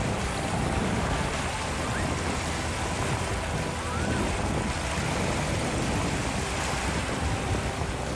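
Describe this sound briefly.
Small sea waves washing at the shore with wind buffeting the microphone, an even, unbroken rush of noise with a low rumble.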